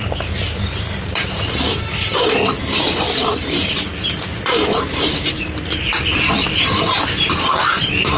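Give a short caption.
Liquid boiling hard in a wide metal pan over a wood fire, with irregular pops and crackles over a steady low hum.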